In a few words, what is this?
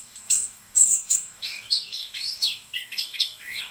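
thrush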